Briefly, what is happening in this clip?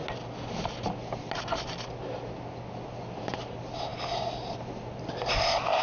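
A broken, seized exhaust manifold bolt in a 351 Windsor cylinder head being turned out by hand with a T-handle tool, a little at a time.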